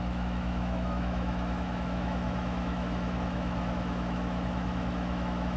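Monarch 10EE toolroom lathe running with its spindle turning: a steady hum of several fixed tones that holds constant throughout.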